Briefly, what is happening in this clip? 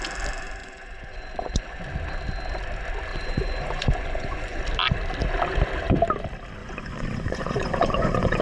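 Sea water sloshing and splashing around the microphone at the surface.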